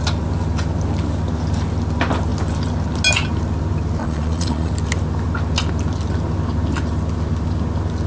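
Close-miked chewing and wet mouth sounds of people eating crispy, dark-browned smoked fish (tinapa) with rice, with scattered small clicks and one louder smack a little under three and a half seconds in, over a steady low hum.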